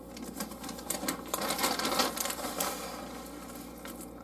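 Plastic bag of shredded cheese crinkling and rustling as it is handled and cheese is sprinkled over a tortilla, a dense crackle that is busiest in the middle.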